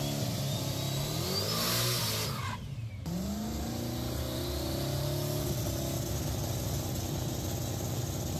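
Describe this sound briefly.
Drag-race cars' engines revving hard and running at full throttle, with tire squeal from burnouts.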